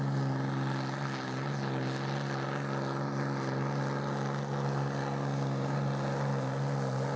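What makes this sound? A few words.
tractor engine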